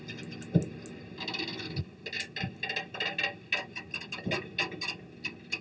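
Irregular clicks and knocks over a rustling hiss and a low rumble, with a sharp knock about half a second in and another near the middle.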